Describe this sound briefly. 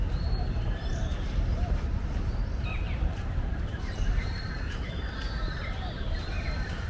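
Several birds chirping and calling in short high notes, over a steady low rumble.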